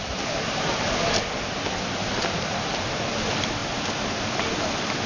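River water rushing over rocks in a small cascade: a steady, dense hiss, with faint voices and a few light clicks over it.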